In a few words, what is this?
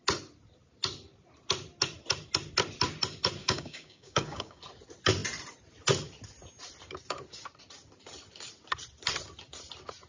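metal parts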